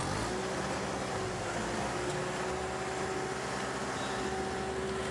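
Kubota compact tractor's diesel engine running steadily under load as it pulls a potato plow deep through the soil, with a steady whine over the engine note.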